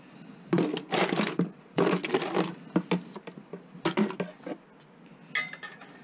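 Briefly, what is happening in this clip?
Small copper and brass scrap pieces clinking and rattling in a plastic bin as they are picked through and sorted by hand. The sound comes in irregular bursts with pauses between them, and a few single pieces give a short ringing clink.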